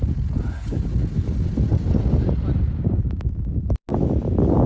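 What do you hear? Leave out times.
Wind buffeting a phone's microphone: a loud, uneven low rumble.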